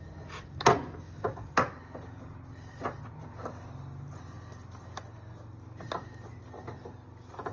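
Sharp metallic clicks and knocks as fire hose couplings and a nozzle are handled and connected in a bumper hose compartment, the loudest about half a second in, over a steady low hum.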